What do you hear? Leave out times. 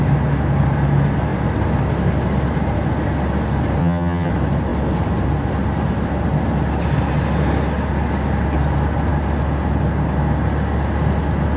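Car driving along: a steady low engine hum over constant tyre and road rumble, the engine note shifting slightly in pitch.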